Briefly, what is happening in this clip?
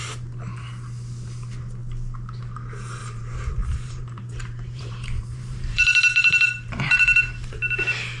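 iPhone timer alarm on its 'Radar' tone going off as the timer runs out.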